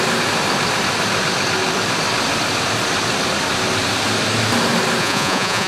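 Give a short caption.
Mercedes-Benz Citaro city bus driving along a street.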